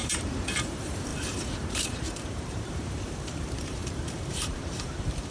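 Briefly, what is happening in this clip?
A few light metallic clicks and taps from a tape measure being handled against a square steel tube.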